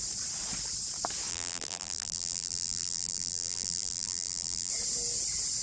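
Steady high-pitched chorus of insects in forest undergrowth, with a sharp click about one and a half seconds in.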